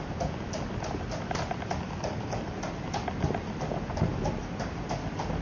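Wood pigeon's claws clicking on a laminate floor as it walks, a steady run of light ticks at about three a second.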